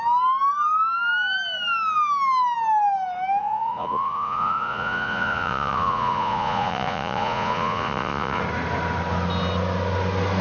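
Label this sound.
siren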